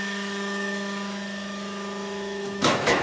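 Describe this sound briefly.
Z purlin roll forming machine running with a steady mechanical and hydraulic hum. Four sharp metallic bangs ring out at irregular intervals.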